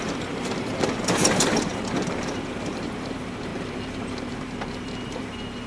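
Cab interior of a GAZelle van on the move: a steady engine drone with road noise, and a short cluster of rattles and knocks about a second in.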